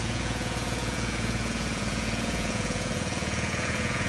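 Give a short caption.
Small engine of a pump running steadily, draining a pond.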